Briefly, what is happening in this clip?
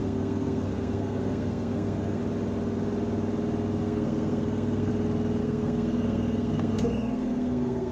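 Front-loading washing machine running.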